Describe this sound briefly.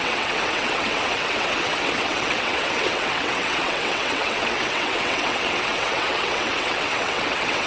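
White-water mountain stream cascading over boulders below a waterfall: a steady, unbroken rush of water.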